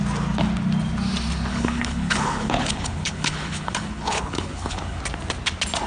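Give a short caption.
Tennis balls being struck with racquets and bouncing on the hard court, a scattered series of sharp pops and knocks, along with the squeak and patter of players' shoes.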